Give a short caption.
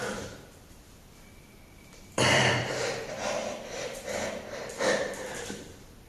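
A man breathing hard from the effort of doing push-ups.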